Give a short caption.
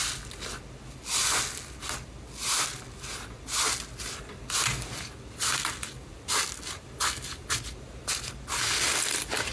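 Hands kneading and pressing thick slime, giving rapid crackling, tearing sounds as it is squeezed and pulled apart.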